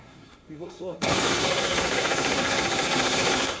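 Pneumatic impact wrench hammering on a bolt at the car's wheel in one loud, fast-rattling burst of about two and a half seconds that starts suddenly about a second in.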